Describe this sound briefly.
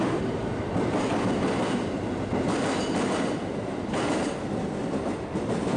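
JR West 207 series electric commuter train pulling out of the platform, its cars rolling past with a clickety-clack of wheels over rail joints.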